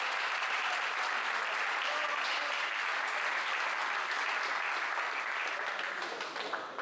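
A crowd of spectators applauding, dense at first and thinning and fading toward the end.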